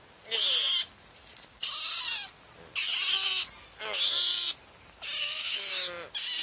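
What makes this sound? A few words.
otter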